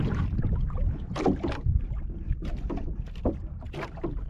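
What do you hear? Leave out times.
Small wooden outrigger boat under way on choppy sea: water slapping and splashing irregularly against the hull and bamboo outrigger floats, over a steady low rumble.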